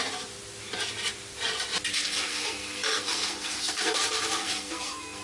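Depron-foam and plywood model wing root being handled and turned over in the hands: soft rubbing and scratching, with two light knocks about three and four seconds in, over a faint steady electrical hum.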